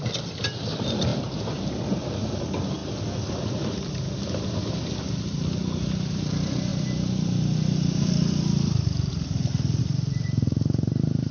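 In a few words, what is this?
excavator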